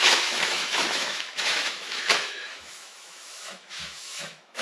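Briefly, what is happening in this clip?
Crinkly rustling of an ultralight tent's fabric and its stuff sack being handled and pulled apart, in uneven bursts.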